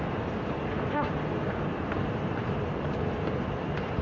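Steady rumbling background noise of the metro with a constant low hum. About a second in there is one short pitched chirp, and a click at the very end.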